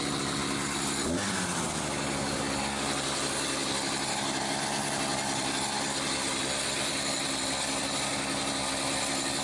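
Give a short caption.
Echo CS-590 Timberwolf chainsaw's two-stroke engine cutting into a large log.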